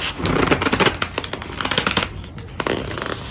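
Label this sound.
cornstarch eating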